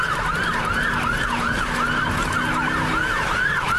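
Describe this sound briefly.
Police car siren in fast yelp mode.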